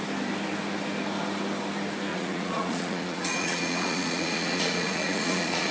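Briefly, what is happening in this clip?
A steady machine hum with a low drone throughout.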